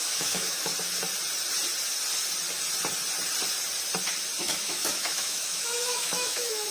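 Shredded cabbage, capsicum and carrot sizzling as they are stir-fried in a non-stick wok: a steady hiss, with the scattered clicks and scrapes of a wooden spatula against the pan.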